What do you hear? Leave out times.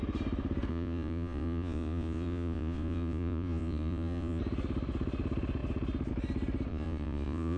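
KTM enduro motorcycle engine running steadily while the bike is ridden along the road, heard from on board the bike.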